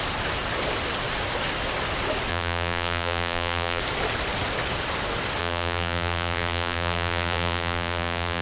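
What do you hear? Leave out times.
Steady rain falling, a dense even hiss with individual drops ticking through it, and a faint low rumble a few times.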